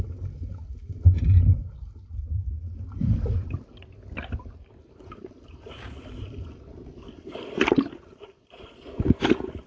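Seawater heard through a phone's microphone: a muffled low rumble and gurgle while the phone is underwater, then water sloshing and splashing against the microphone at the surface, with sharp splashes about seven and a half and nine seconds in.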